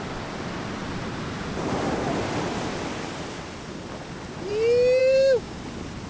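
Ocean surf washing up on the beach, swelling about a second in. About four seconds in, a loud yell of about a second rises in pitch and cuts off sharply.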